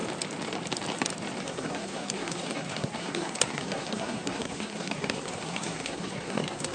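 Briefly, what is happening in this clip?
Soft, steady rain patter against a window, mixed with a wood fire crackling, with scattered sharper pops.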